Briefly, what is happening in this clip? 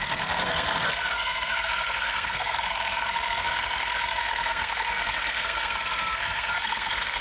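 Small motor of a bamboo toy combine harvester running steadily, a whirring whine that wavers slightly in pitch, along with the mechanical noise of its gears and belt drive.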